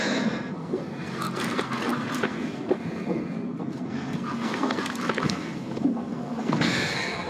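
Wind buffeting the microphone over a boat's steady low hum, with scattered short clicks. Louder hissing gusts come at the very start and again near the end.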